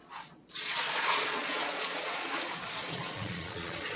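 Water poured from a plastic tub into a ceramic one-piece toilet bowl: a steady gushing splash that starts about a second in. The bowl is being filled to test the newly set toilet's floor-outlet joint for leaks.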